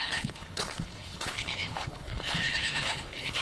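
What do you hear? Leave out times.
Goats bleating.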